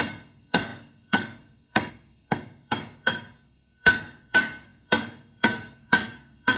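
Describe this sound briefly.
Hand hammer striking red-hot quarter-inch bar stock on an anvil, drawing out a square taper.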